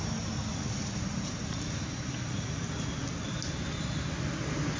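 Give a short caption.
Steady outdoor background noise: a low rumble like distant road traffic.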